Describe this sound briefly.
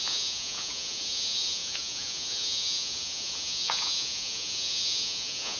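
Dry wood snapping in about eight sharp cracks as small pieces are broken off a tree trunk by hand.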